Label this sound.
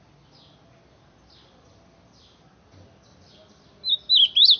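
songbird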